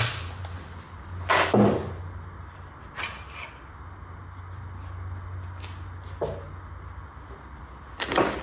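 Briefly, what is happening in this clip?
Parts of an Agras T40 spray drone's arm lock mechanism clicking, knocking and rubbing as they are handled and worked loose by hand.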